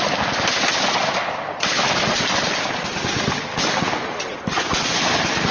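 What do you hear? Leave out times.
Shotguns firing at clay targets, many shots from several stands overlapping into dense, almost unbroken gunfire.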